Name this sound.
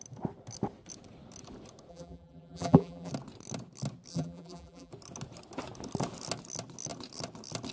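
hand tools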